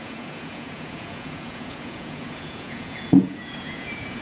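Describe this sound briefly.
Scattered sharp clicks and knocks from an HX Outdoors GJ-06 folding knife-and-scissors multi-tool being handled and closed.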